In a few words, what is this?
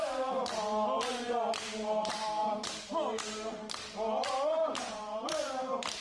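chanting group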